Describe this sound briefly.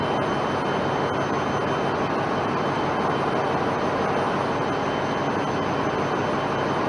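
Steady, even rushing background noise with a few faint, high-pitched steady tones above it; no tool clicks or knocks stand out.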